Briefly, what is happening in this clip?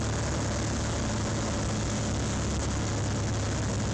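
Cessna 180's six-cylinder Continental O-470 engine and propeller running steadily in flight, heard loud from inside the cockpit.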